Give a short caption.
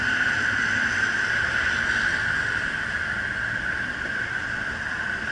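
Electric bicycle's motor whining steadily as it climbs a steep hill, over a bed of traffic and road noise.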